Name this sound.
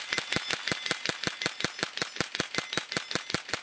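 rifle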